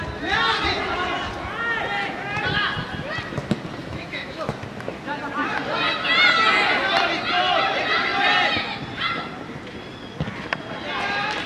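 Boys' voices shouting and calling to each other across a football pitch during play, busiest past the middle, with a few sharp thuds of the ball being kicked.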